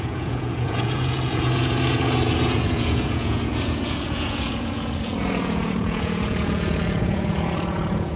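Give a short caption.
Two propeller-driven aerobatic planes flying a display overhead, their piston engines droning. The pitch slides up and down and the loudness swells and fades as they pass and manoeuvre.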